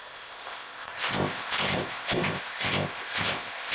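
A series of thumps, about two a second, beginning about a second in, from a child bouncing on a rubber hopper ball on a wooden floor.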